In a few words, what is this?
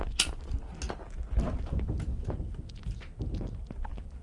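cat eating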